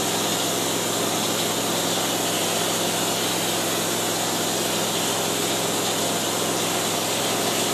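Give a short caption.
Texture hopper gun spraying ceiling texture, fed by a running air compressor: a constant motor hum under a steady hiss of air.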